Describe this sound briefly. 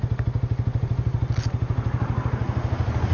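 Motorcycle engine idling with a fast, even pulsing beat.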